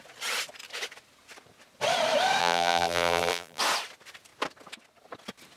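Corded electric drill boring into the top of a wooden box: about a second and a half of running with a wavering motor whine, then a short second burst. Small handling knocks and rustles before and after.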